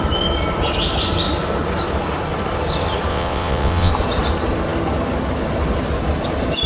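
Small birds chirping with many short, high calls scattered throughout, over a steady low background rumble.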